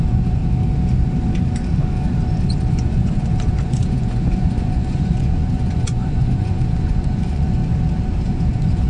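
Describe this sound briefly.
Steady low rumble inside the cabin of an Airbus A380 taxiing after landing, with a faint steady whine above it and a few faint ticks.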